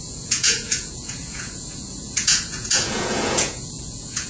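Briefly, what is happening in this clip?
Hand-held propane torch on a blue cylinder.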